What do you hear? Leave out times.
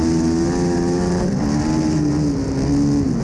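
Studded-tyre race motorcycle engine running hard on an ice oval, its pitch rising and falling with the throttle through the turns.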